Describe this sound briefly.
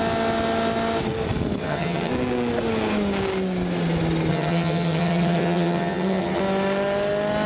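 Engine of an open-cockpit Lotus Seven-style race car at racing speed, heard from the cockpit.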